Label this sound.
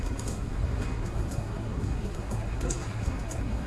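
computer mouse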